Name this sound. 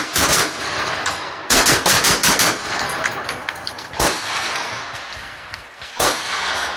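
rifle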